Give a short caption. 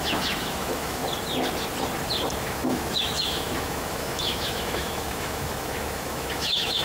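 House sparrows chirping at a seed feeder.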